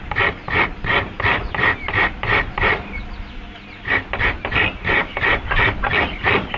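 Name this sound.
coconut grating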